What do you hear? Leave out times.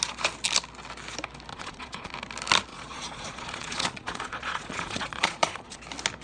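Toy gun's retail packaging being opened by hand.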